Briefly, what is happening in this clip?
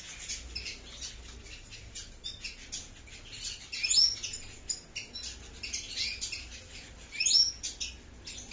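Small caged finches in an aviary calling with many short high chirps and a few louder sharp calls, with wings fluttering in the cages.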